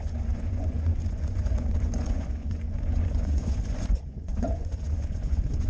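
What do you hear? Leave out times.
Mountain bike riding fast down a dirt trail: a heavy, steady rumble of wind buffeting the microphone, with constant rattling and clattering from the bike and tyres over the rough ground.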